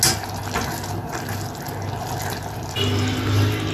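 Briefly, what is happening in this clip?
Caramel sauce bubbling and sizzling in a stainless steel saucepan while milk is stirred into it with a silicone spatula.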